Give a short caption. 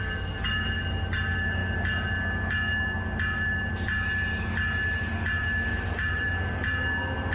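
Brookville BL36PH diesel-electric locomotive and its bilevel coaches passing close by, the engine running with a steady low hum.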